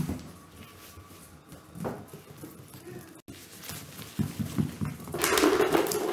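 Wheaten terrier puppy playing with fleece rope toys on a wood floor: scuffling, mouthing and shaking the toy, with scattered soft knocks. The sound grows to a louder, rough stretch about two-thirds of the way in.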